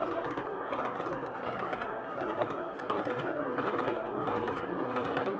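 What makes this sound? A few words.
steam train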